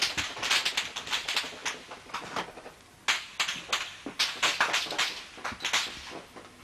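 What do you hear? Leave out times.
Small-arms fire.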